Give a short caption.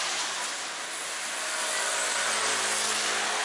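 A car passing on a wet road.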